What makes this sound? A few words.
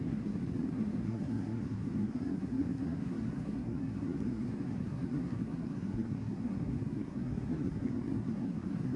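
airliner engine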